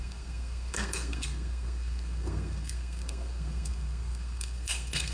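Small scissors snipping the tag end of monofilament fishing line off a knot: a few faint, sharp clicks, the loudest two close together about four and a half seconds in.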